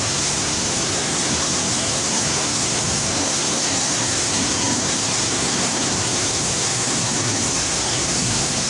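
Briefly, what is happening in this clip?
The steady rush of Aberdeen Falls, a 98 m horsetail waterfall, pouring onto rock and into its plunge pool.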